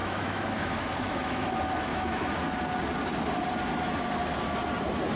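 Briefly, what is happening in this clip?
Tatra KTNF6 articulated trams (rebuilt KT4s with a low-floor centre section) running past on the street, with the steady rumble of wheels on rails and faint steady tones from the running gear.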